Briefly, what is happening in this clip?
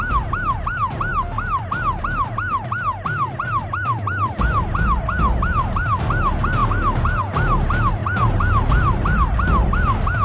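Ambulance siren on a fast yelp.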